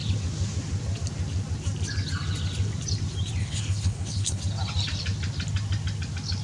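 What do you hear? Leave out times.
High-pitched animal chirps and squeaky trills in short runs over a steady low hum.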